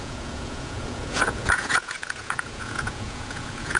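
Handling noise: several light clicks and taps from a hand moving the device and camera, bunched about a second and a half to two seconds in and once more near the end, over a steady background hiss.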